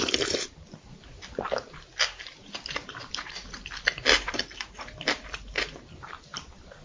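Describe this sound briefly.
Close-miked eating sounds.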